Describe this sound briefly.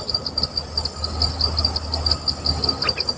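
A high, fast-pulsing insect drone runs throughout.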